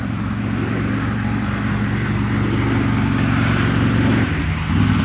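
An engine running steadily with a low hum, slowly getting louder.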